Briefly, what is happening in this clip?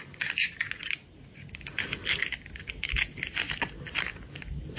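Small plastic dolls and their hard plastic snap-on dresses being handled on a tabletop: clusters of quick plastic clicks, taps and clatters as dresses are fitted on and pieces are picked up and set down, with short pauses between.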